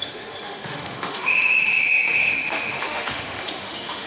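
Badminton hall: a single long, high squeak about one and a half seconds in, typical of a sports shoe on the wooden court, over sharp pops of rackets striking shuttlecocks on the surrounding courts, with a racket hit near the end.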